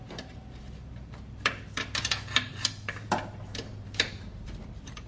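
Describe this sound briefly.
Ratchet wrench clicking in irregular spurts, with sharp metal clinks and knocks, as the brake booster's rear mounting bolts are worked loose from the firewall.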